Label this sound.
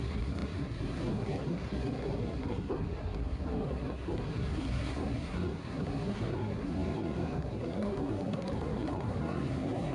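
vehicle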